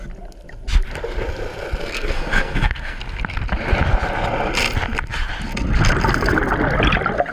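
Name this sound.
scuba regulator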